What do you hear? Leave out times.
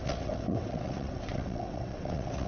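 A kitten plays with a ribbon wand toy.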